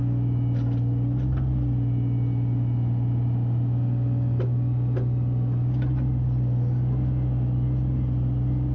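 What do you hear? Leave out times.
Diesel engine of a compact earthmoving machine running steadily.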